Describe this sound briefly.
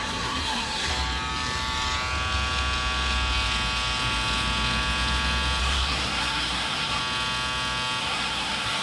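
Corded permanent-makeup tattoo pen buzzing steadily as it works over an eyebrow to lift old grey tattoo pigment.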